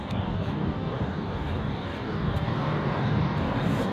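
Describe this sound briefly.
Steady outdoor traffic noise, an even rush of road vehicles with no single car standing out.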